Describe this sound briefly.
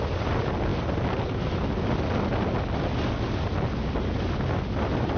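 Strong wind buffeting the microphone in steady gusts, over the low rumble of the off-road vehicle the camera rides on.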